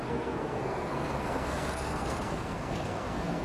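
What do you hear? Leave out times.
Busy street traffic, with double-decker buses driving past close by.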